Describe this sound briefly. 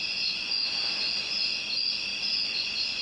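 Steady chorus of night insects: several high droning tones with a fast pulsing trill above them.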